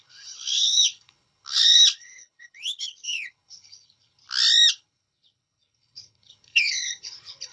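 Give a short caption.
Indian ringneck parakeet giving a string of short, high calls that rise and fall, with chirps between them and brief pauses.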